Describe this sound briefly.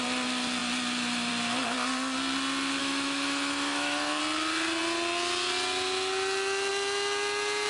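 Formula 1000 race car's 1000 cc motorcycle engine at high revs, heard from the car itself.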